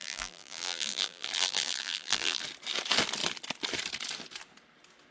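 Foil wrapper of a football trading card pack being torn open and crinkled, a dense crackling that stops about five seconds in.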